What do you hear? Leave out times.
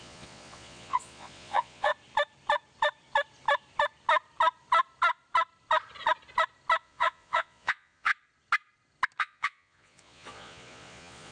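Wild turkey calling.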